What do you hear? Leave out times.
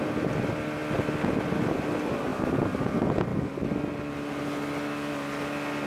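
Motorboat engine running steadily at towing speed, with rushing water and wind buffeting the microphone.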